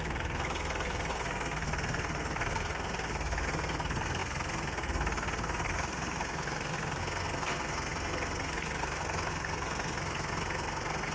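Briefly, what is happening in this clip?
Diesel engines of Mahindra farm tractors idling steadily.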